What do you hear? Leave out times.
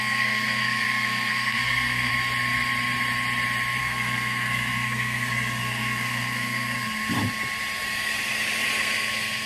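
iDraw 2.0 pen plotter with a laser module running an engraving job: the stepper motors and the laser's cooling fan give a steady hum, and the low tones change a few times as the head moves.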